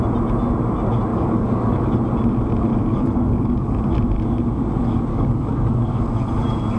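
Steady road and engine noise inside a moving car's cabin, picked up by a dashcam, a low even din with no horn or other sudden sound.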